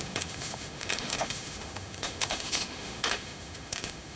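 Light, irregular clicks and taps of a thin laser-cut plywood parts sheet being handled, about seven or eight faint sharp ticks in all.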